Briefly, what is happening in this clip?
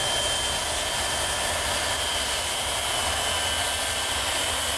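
A Fokker F28 jet's two Rolls-Royce Spey turbofan engines whine steadily at low taxi power, with a high whine over a steady rush.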